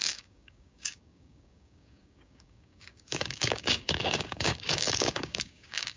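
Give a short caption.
Clear plastic compartment storage case being handled.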